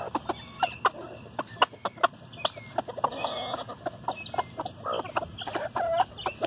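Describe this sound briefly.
Chickens clucking throughout, with short high calls now and then.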